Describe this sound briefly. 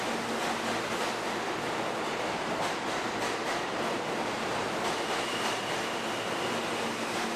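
New York City Subway train pulling into an underground station and slowing to a stop alongside the platform. A steady low hum runs under the rumble, and several high-pitched tones come and go in the first two-thirds.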